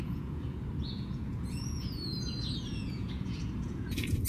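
Small birds chirping in short falling calls over a steady low street rumble, with a brief clatter near the end.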